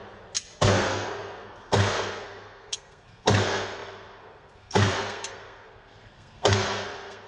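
Seven slow, single pistol shots from a 9 mm Glock 17 Gen 4, about one and a half seconds apart. Each report echoes and dies away under the range's roof.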